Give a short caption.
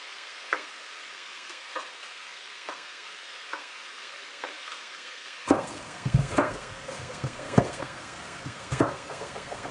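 Kitchen knife peeling raw potatoes by hand.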